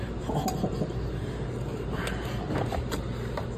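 Carving knife and fork working through a roast turkey in a foil roasting pan: a few scattered light clicks and scrapes over a steady low hum.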